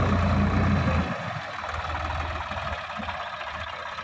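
Sonalika DI-50 RX tractor's diesel engine running under load, loudest for about the first second and then easing, over a steady wash of higher noise.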